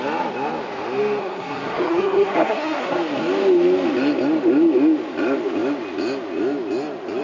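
Kawasaki X2 jet ski's two-stroke engine revving up and down in quick repeated swells, its pitch rising and falling again and again, faster in the second half.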